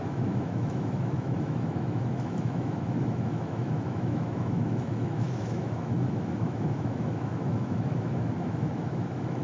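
Steady low rumbling background noise with no clear pitch, with a few faint, brief ticks over it.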